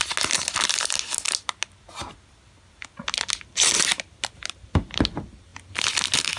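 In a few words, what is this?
foil wrapper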